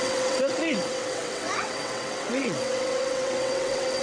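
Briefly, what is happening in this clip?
Upright vacuum cleaner running steadily, its motor giving a constant hum with a whine over the rushing air.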